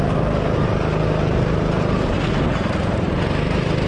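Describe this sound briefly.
Go-kart's small engine running hard, heard from on board the kart, its pitch dipping and rising a little now and then with the throttle through the corners.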